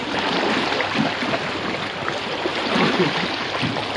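Sea water washing and lapping over the rocks at the shoreline, a steady rushing with no break.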